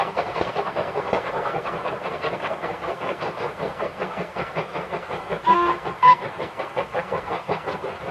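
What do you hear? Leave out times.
Two LMS Ivatt Class 2 steam locomotives double-heading a passenger train, their exhaust beating quickly and fading as the train draws away.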